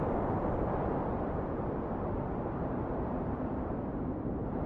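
A loud, steady rushing roar with no tune or beat, swelling in at the start and then holding even.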